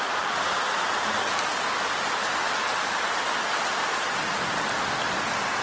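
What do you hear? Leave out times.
Heavy tropical rain falling steadily.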